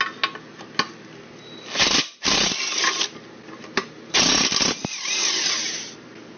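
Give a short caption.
Cordless impact driver hammering in several short bursts as it backs out the bell housing bolts on a Porsche 928 torque tube. A few light clicks come before the first burst.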